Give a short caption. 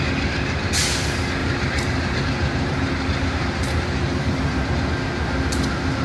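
GE Genesis diesel locomotive running as it pulls a passenger train past, a steady low engine rumble.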